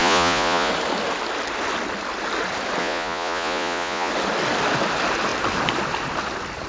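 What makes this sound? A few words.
boat wake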